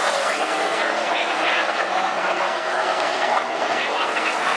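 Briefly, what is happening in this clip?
A field of late model stock cars running at race speed, several V8 engines at once. Their pitch rises and falls over and over as cars come by and move away.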